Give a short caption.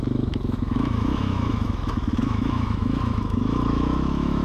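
Dirt bike engine running with the revs rising and falling as the bike pushes through deep snow.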